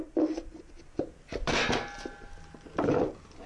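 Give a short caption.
Irregular knocks, clunks and scrapes of a wooden stave snare drum shell and its wooden milling jig being handled and adjusted, with a couple of clinks that ring briefly.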